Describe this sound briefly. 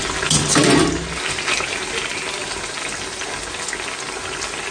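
Battered ripe banana slices (pazham pori) deep-frying in hot oil in a pan.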